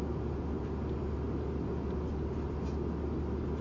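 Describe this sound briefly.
Steady cabin drone inside a CRJ-550 regional jet in flight: its rear-mounted turbofan engines and the airflow over the fuselage, heard as an even, deep rumble that does not change in level.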